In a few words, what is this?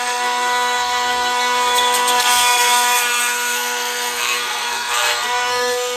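power tool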